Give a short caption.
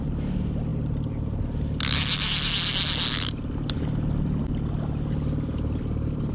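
Outboard motor running steadily at trolling speed.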